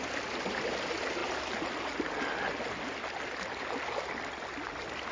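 River water rushing and splashing close to the microphone, a steady churning noise crackling with small splashes as the current breaks around the bathers' bodies.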